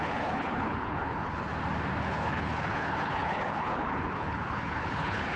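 Hyundai demolition excavator's diesel engine running steadily with a low hum while its grab works the top of a brick wall, under a constant hiss; no distinct crash of falling masonry.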